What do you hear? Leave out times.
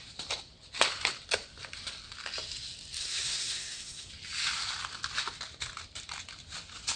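Small plastic zip-lock bags of square diamond painting drills being handled: the plastic crinkles.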